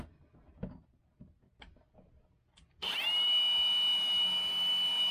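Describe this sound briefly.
Cordless drill turning a 1 1/8-inch hole saw to cut up through an RV ceiling. A few knocks and clicks come first.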